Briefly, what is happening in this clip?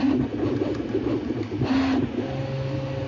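Original Prusa Mini 3D printer printing: its stepper motors whine and buzz in short tones that change pitch as the print head moves.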